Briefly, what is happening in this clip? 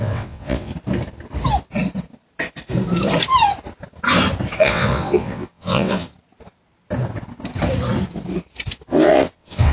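Dalmatian puppies about six weeks old, growling with short high yips in irregular bursts through the whole stretch.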